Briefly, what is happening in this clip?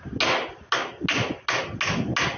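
Hammer blows fixing a corrugated roofing sheet onto a bamboo frame.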